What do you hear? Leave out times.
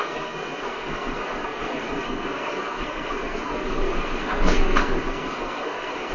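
Steady room hiss under the soft, scattered thuds and rustles of a martial artist's footwork and uniform as he moves through a kung fu form.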